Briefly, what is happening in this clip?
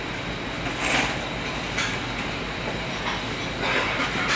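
Busy commercial kitchen: a steady drone of ventilation and cooking equipment, with scattered clinks and clatters of plates and cookware.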